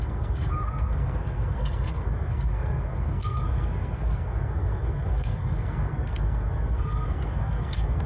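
Outdoor ambience: a steady low rumble, with a few sharp clicks and short high chirps every few seconds.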